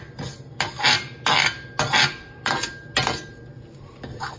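Steel spoon stirring mustard seeds in sesame oil in a stainless steel pan, clinking and scraping against the pan about a dozen times at an uneven pace.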